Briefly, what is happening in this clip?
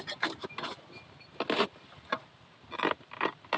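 Rustling and crunching of dry leaves and bamboo litter in uneven bursts, from someone scraping and working around a wild bamboo shoot.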